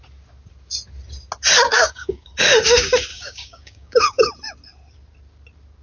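A man laughing hard in four bursts of breathy laughter, the two loudest about one and a half and two and a half seconds in, dying away by about four and a half seconds in.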